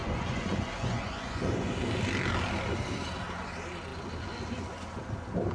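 Radio-controlled model aircraft engine running as it flies overhead, its whine dropping in pitch as it passes about halfway through.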